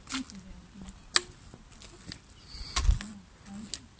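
A few scattered sharp clicks at irregular intervals, the loudest about one and a half seconds in, and a low thump about three seconds in, with a faint voice in the background.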